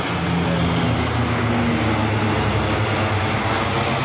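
Fighter jets flying close overhead: a loud, steady jet-engine rush and rumble that swells a little about half a second in.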